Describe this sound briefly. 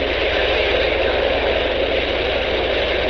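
Steady hiss of static from the speaker of an Intek H-520 Plus handheld CB radio tuned to channel 19 AM, the open band noise with no station coming through, over a low steady hum.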